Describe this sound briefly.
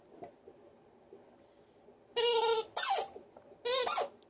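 Squeaky rubber ball toy being chewed by an Alaskan Malamute: a few faint squeaks and clicks.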